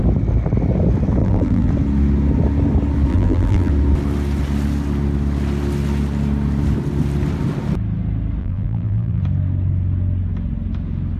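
A small motor boat's engine running steadily at cruising speed, with wind and water rushing along the hull. About eight seconds in the sound changes to a steadier engine hum with much less wind and water noise, heard from under the boat's canopy.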